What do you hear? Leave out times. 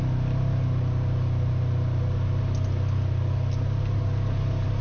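ATV engine running at a steady trail speed: a constant, even drone.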